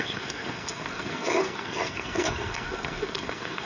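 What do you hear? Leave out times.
Someone eating from a bowl with chopsticks: scattered light clicks of the chopsticks against the bowl and small mouth noises.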